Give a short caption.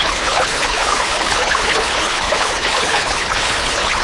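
Stream water running steadily, full of tiny splashes and trickles.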